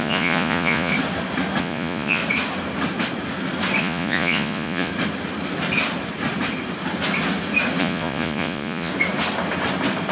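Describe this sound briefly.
Freight train of pocket wagons carrying lorry semi-trailers rolling past at steady speed: a continuous rolling rumble of steel wheels on rail, with frequent clicks and scattered short high squeaks from the running gear.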